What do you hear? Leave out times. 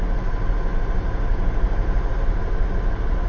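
2019 Toyota 4Runner TRD Pro's 4.0-litre V6 idling in Park, a steady, even hum heard from inside the cabin.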